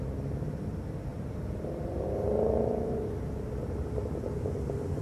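Steady low outdoor rumble, with a pitched hum that swells and fades about one and a half to three and a half seconds in.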